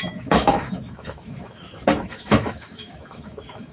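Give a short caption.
Metal spatula clanking and scraping against an aluminium wok of fish in turmeric broth as it is stirred. The clanks are scattered.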